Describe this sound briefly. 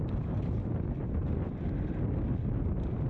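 Mountain bike descending a dirt forest trail: steady wind rush on the microphone with tyre rumble, and scattered knocks and rattles from the bike over bumps.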